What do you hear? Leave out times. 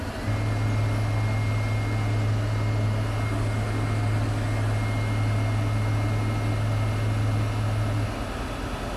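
Tormach CNC lathe hard-turning a hardened steel dowel pin with a cubic boron nitride insert, dry and throwing red-hot chips. The sound is a steady low hum with a thin high whine.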